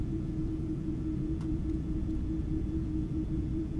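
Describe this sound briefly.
Steady drone of an airliner's engines and cabin air heard from inside the cabin as it taxis, with one strong unchanging hum over a low rumble and a few faint ticks.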